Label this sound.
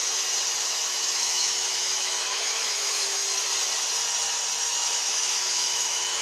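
mitre saw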